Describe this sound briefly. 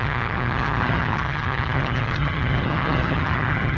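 Wind buffeting the microphone.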